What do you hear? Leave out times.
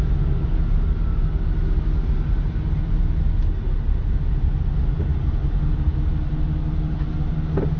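Steady low rumble of a car's engine and tyres heard from inside the cabin as it creeps forward at low speed.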